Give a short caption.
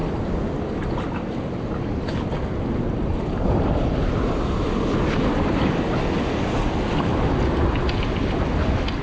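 Wind buffeting the microphone over the steady wash of surf breaking along a rock ledge. Later, water swishes and splashes as people wade through the shallows.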